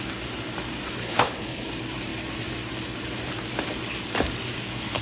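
Battered plantain slices sizzling in shallow oil in a small frying pan: a steady frying hiss, with a few light clicks about a second in and again near the end.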